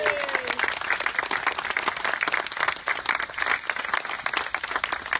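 Audience clapping and applauding, many quick irregular claps, with a voice calling out briefly at the start.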